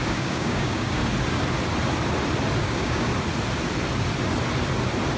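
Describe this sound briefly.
Steady rushing of water echoing in a rock-walled gorge swimming hole.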